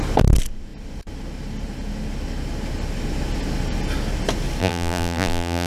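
A heavy thump a little under half a second in, then a steady low rumble inside the cabin of a 2016 BMW X5 xDrive35i, growing slightly louder, with a few faint clicks.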